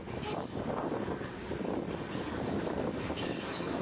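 Freight cars (tank cars and covered hoppers) rolling past close by: a loud, continuous rumble and clatter of steel wheels on the rails, with a thin wheel squeal now and then.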